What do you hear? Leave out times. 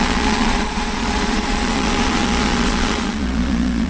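Maserati GranTurismo MC Stradale's 4.7-litre V8 accelerating hard.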